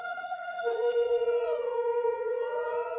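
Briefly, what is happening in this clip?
Conch shells (shankha) blown together.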